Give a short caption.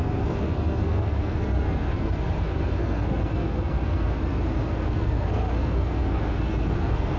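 Bus engine and road noise heard from inside the passenger cabin.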